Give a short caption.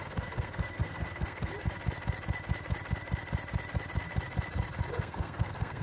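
1945 Wolseley WD2 single-cylinder petrol stationary engine running steadily with an even, regular exhaust beat while it drives a Lister domestic water pump by belt.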